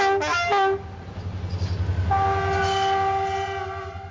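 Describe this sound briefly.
Train horns sounding in long held blasts.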